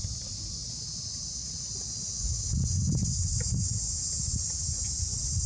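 Steady, high-pitched insect chorus over a low, uneven rumble that gets louder about two and a half seconds in, with a few faint clicks.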